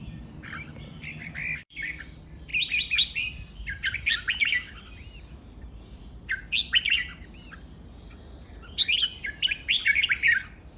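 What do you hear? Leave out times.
Caged red-whiskered bulbuls singing: short chirping, warbling phrases one after another with brief pauses between them, sometimes overlapping as more than one bird calls.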